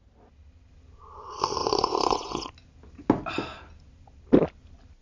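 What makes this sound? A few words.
slurping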